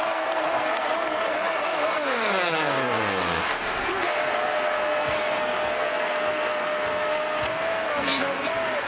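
A football commentator's long drawn-out goal shout held on one pitch, sliding down and breaking off about three and a half seconds in, then held again for about four seconds, over a stadium crowd cheering the goal.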